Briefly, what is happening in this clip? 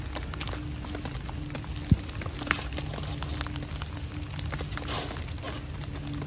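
Rain falling on a stretched clear plastic-wrap sheet, a steady patter with many individual drops ticking on the plastic.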